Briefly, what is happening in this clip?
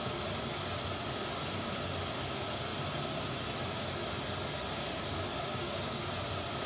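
Steady test noise played through JBL SRX815 loudspeakers and an SRX828SP subwoofer: the test signal for a Smaart Live measurement of the system's frequency and phase response.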